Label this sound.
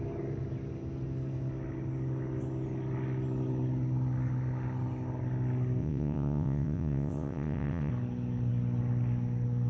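engine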